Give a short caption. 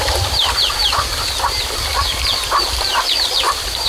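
Chickens clucking.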